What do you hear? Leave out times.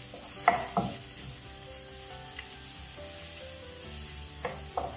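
Sliced onion and cabbage sizzling in oil in a non-stick pan, stirred with a wooden spatula.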